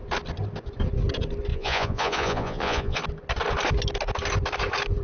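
Metal tools and bolts clinking and scraping while an engine is fastened into a motorcycle frame: quick, irregular metallic clinks, over a steady faint hum.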